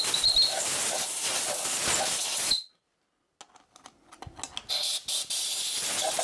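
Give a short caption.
Aerosol spray can hissing in long steady bursts.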